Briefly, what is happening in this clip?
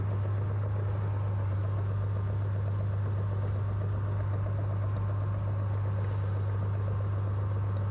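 Small crawler dozer's diesel engine running steadily, heard from the operator's seat, while the dozer pushes snow with its blade.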